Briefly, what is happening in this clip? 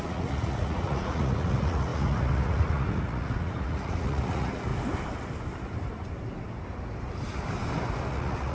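Atlantic surf washing up on a sandy beach, a steady rush that swells and fades as waves come in, with wind rumbling on the microphone.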